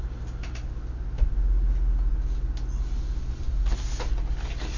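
Handling of graded and cased trading cards over a steady low rumble: a few light clicks as a plastic card holder is set down, then crinkling of a silver card wrapper being handled near the end.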